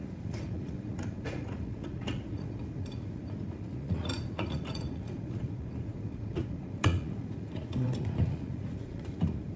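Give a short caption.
Irregular clicks, clinks and rattles of hands working on the internal parts and tubing of a Melag 31B autoclave, over a steady low hum.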